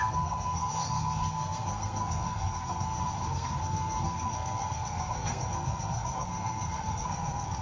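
Insects trilling steadily: a high, even pulsing chirp several times a second over a continuous lower drone, with a low rumble beneath.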